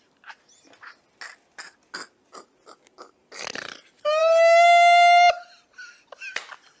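A man laughing hard in short, breathy gasps. Near the middle comes a loud, high-pitched squeal held for just over a second, rising slightly at its start and then cutting off abruptly, followed by more gasping laughter.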